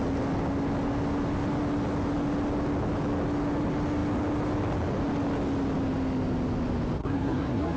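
Kawasaki Z900's inline-four engine running hard at high speed through an Arrow titanium slip-on exhaust, with the catalytic converter still fitted. A steady high engine note over wind rushing on the microphone. The note sags a little, breaks for an instant about seven seconds in, then carries on.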